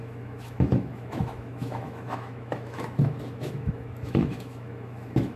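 Clay slime squeezed and kneaded by hand: an irregular string of short sticky clicks and squishes, with a few louder pops.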